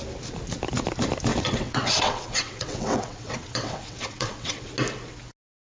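Metal palette knife scraping and tapping against the palette as it mixes blue and white oil paint with cold wax medium: a run of irregular scrapes and light clicks. It cuts off suddenly about five and a half seconds in.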